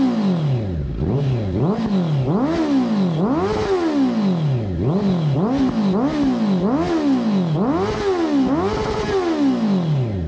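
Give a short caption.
A 2023 Honda CB650R's inline-four engine, breathing through an aftermarket full exhaust system with a black muffler, revved over and over in neutral.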